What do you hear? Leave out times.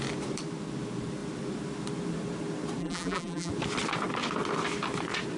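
Paper pages of a LEGO instruction booklet being handled and turned.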